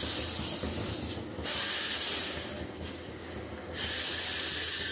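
Roasted vermicelli poured from a steel plate into a pan of boiling spiced water: a hissing rush that comes in spells, swelling about one and a half seconds in and again about four seconds in.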